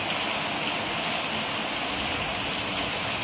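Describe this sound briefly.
Rain falling on a patio and plants, scattered drops ticking through a steady patter.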